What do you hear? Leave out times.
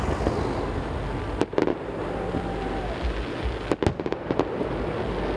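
Aerial fireworks shells bursting in quick succession, many sharp bangs over continuous crackling, echoing off the surrounding mountains.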